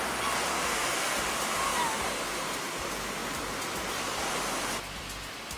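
Surf breaking and washing up the beach: a steady rush of waves, with brief faint voices in it. The rush drops a little about five seconds in.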